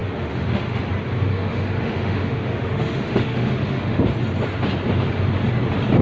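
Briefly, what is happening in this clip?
Pakistan Railways train running along the track, heard from inside a carriage: a steady rumble of wheels and carriage.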